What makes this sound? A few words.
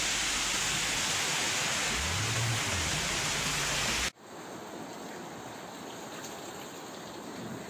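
floodwater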